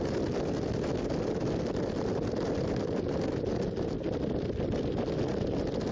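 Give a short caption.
Motorcycle riding at road speed: a steady rush of wind on the microphone, with the bike's engine and tyre noise blended beneath it.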